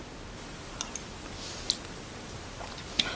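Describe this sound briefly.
Mouth sounds of a person tasting soup from a spoon: small, scattered clicks and smacks as she eats, against a quiet room.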